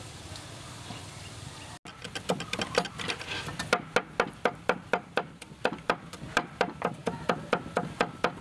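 Knife chopping garlic on a wooden cutting board: a steady run of sharp strikes, about three a second, starting about two seconds in.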